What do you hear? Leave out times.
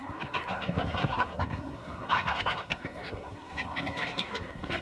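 A mixed flock of domestic chickens and ducks calling and clucking while they feed, with frequent short clicks of pecking.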